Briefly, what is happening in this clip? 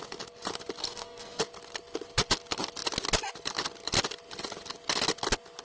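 Hard plastic clamshell packaging being cut and pried open with a knife, played sped up: a dense, irregular run of cracks, snaps and crinkles, over a faint steady hum.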